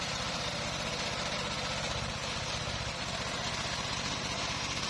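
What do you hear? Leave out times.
Engine of a homemade circular sawmill rig running steadily while the saw is not cutting.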